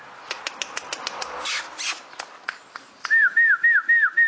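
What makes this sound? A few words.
whistling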